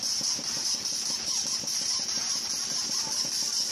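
Small stationary engine running steadily to drive a children's chain-swing ride, with a fast even beat of firing pulses. A steady high hiss runs underneath.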